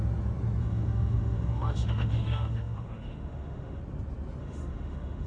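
Steady low road and engine rumble heard inside a moving car's cabin, easing slightly about three seconds in. A voice speaks briefly a little past one and a half seconds in.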